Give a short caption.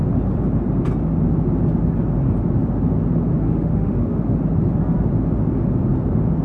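Airbus A330-200 in flight, heard inside the cabin.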